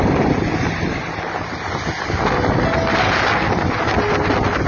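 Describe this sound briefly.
Strong wind buffeting the microphone in gusts, over surf breaking on a sandy beach.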